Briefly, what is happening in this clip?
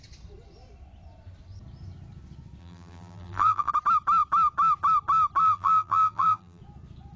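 Zebra dove (perkutut) calling.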